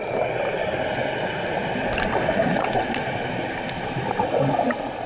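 Underwater pool noise heard through a GoPro held below the surface: a steady muffled gurgling rush of water with scattered small clicks.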